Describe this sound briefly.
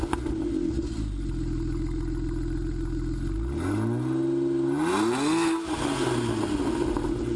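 BMW 335i's twin-turbo N54 straight-six, breathing through Remus Race axle-back mufflers and catless 3-inch downpipes, idling steadily with the car standing still.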